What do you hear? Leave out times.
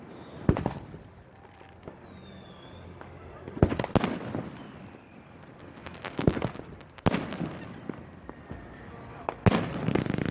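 Fireworks display: aerial shells bursting one after another, a dozen or more bangs, each trailing off.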